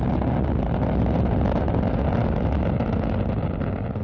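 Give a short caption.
Rocket engine firing.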